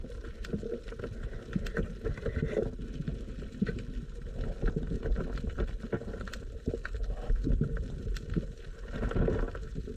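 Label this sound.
water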